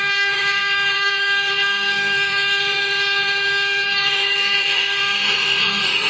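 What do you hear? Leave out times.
CNC router's high-speed spindle running with a steady whine, its cutter milling a relief into a copper plate with a continuous cutting hiss.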